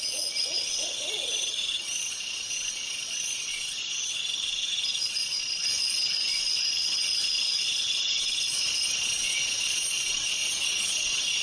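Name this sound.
crickets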